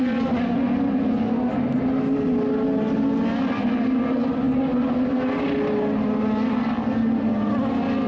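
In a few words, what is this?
race car engine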